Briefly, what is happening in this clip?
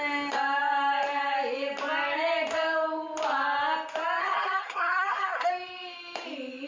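Women singing a Krishna bhajan together in unison, keeping time with steady hand claps, with no instruments.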